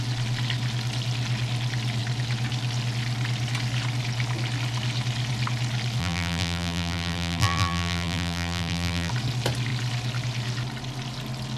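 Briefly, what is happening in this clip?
Battered catfish pieces frying in shallow canola oil in a cast-iron skillet: a steady sizzle and crackle of bubbling hot oil as the coating crisps.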